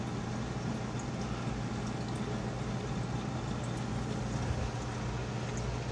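Rain chamber running: water falling and splashing steadily, with faint scattered drip ticks over a constant low hum from the water pump.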